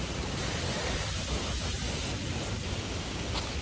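Steady low rumbling noise with no distinct events, wind on the microphone.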